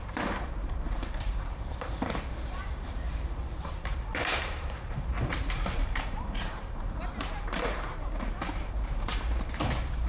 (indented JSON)
{
  "title": "refrath, vuerfels, bahnuebergang - refrath, vürfles, skater, tram and closing of the gates",
  "description": "skater on the street, a tram arrives, the dates close, the tram passes by\nsoundmap nrw - social ambiences and topographic field recordings",
  "latitude": "50.95",
  "longitude": "7.11",
  "altitude": "69",
  "timezone": "Europe/Berlin"
}